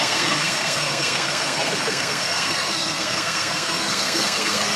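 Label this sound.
ambient noise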